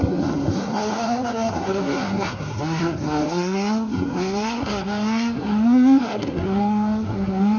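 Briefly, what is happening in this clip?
Off-road buggy engine revving hard and easing off over and over.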